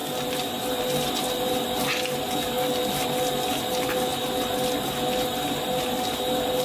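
Stand mixer running steadily with a constant whine, its spiral dough hook kneading brioche dough while eggs are added. A couple of faint knocks sound about one and a half and three and a half seconds in.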